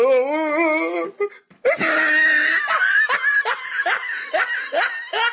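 A man laughing: a long wavering high-pitched laugh that breaks off about a second in, then a loud burst and a run of quick 'ha-ha' bursts, about three a second.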